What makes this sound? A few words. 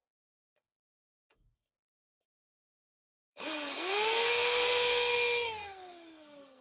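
electric drill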